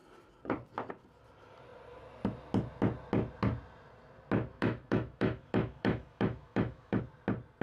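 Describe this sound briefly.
A claw hammer tapping a sacrificial wood block held against a freshly glued wooden batten, knocking it level: a couple of taps.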